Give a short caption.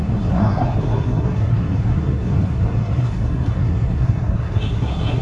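Busy street noise.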